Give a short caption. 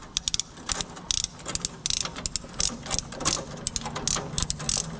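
Hand-cranked steel banding tool tightening a stainless steel strap around a concrete post, its ratchet clicking as the handle is worked.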